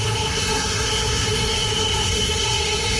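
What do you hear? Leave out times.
Corded 12-volt handheld car vacuum, plugged into the cigarette lighter, running with a steady high-pitched motor whine as its crevice nozzle is worked over a fabric car seat.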